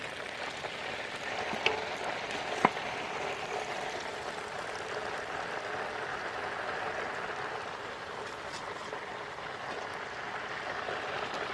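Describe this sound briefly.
Hot oil sizzling steadily in a large frying pan, with a few metallic clangs of a steel slotted skimmer against the pan.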